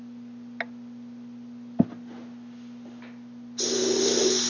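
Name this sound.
blown air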